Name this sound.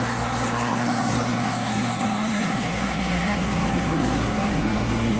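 tractor engine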